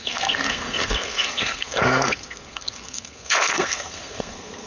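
Net yabby trap dropped into shallow muddy dam water: a splash about three seconds in, with light sloshing and trickling around it. A shorter, sharp sound comes about one and a half seconds in.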